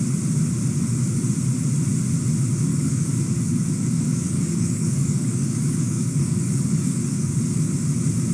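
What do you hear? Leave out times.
Steady, unbroken rushing noise with a low rumble and a fainter hiss above it, with no separate sounds standing out.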